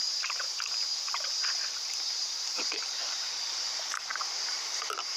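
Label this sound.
dog drinking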